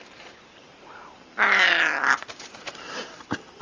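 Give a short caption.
Young African grey parrot giving loud, harsh squawks while handled.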